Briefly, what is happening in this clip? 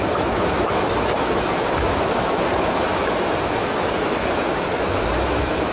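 Steady outdoor ambience: an even rushing noise with a constant high whine over it, uneven low rumble, and a few faint clicks.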